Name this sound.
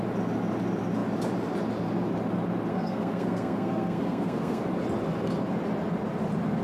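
train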